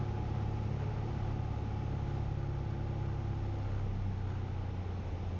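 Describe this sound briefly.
Cessna 172's piston engine and propeller droning steadily in flight, heard inside the cabin with a rushing wind noise on top.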